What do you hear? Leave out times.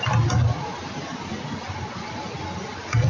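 Computer keyboard keystrokes, faint: about eight slow, separate key taps spaced unevenly, typed one key at a time.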